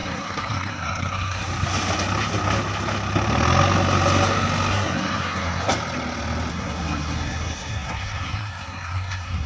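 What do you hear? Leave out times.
JCB 3DX backhoe loader's four-cylinder diesel engine running under load as it scoops and lifts soil.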